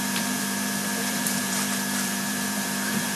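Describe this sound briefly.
Steady, faint electrical hum, with a few soft scratches and taps of a marker writing on a whiteboard.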